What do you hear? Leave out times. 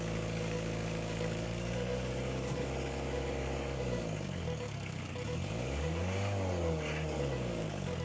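Engine running steadily.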